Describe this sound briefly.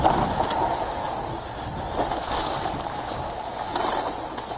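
Mountain bike riding down a dirt forest trail, picked up by an action camera's microphone: the rush of tyres over dirt and leaves, with knocks and rattles of the bike over bumps.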